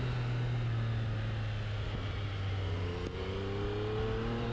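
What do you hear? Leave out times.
Yamaha XSR900's inline-three engine running through its stock exhaust while riding.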